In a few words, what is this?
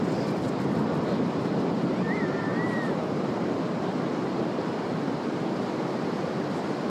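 surf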